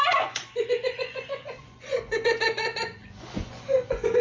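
Several women laughing hard in rapid ha-ha bursts, loudest at the start. Two soft, low thumps come near the end.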